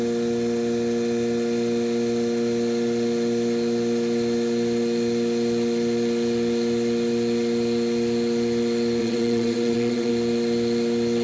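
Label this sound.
vacuum pump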